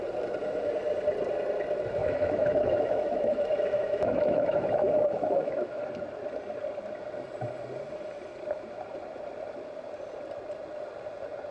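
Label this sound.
scuba bubbles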